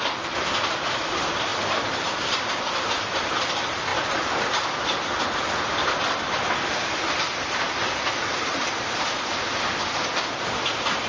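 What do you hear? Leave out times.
Hail and heavy rain striking corrugated roof sheets, a dense, steady clatter of countless small impacts.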